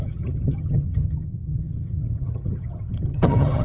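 Small boat at sea: a steady low rumble of wind and water with two knocks about a second in, then about three and a half seconds in a louder, rattling mechanical sound cuts in abruptly.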